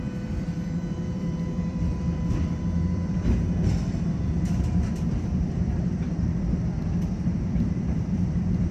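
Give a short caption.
Tatra T4D tram heard from inside the car, gathering speed.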